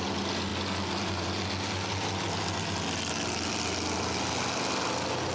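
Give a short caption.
Engines of several pure stock and 4-cylinder dirt-track race cars running steadily as they circle the dirt oval together, working the track in after a rain delay.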